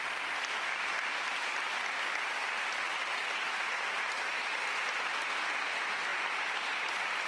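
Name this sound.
applause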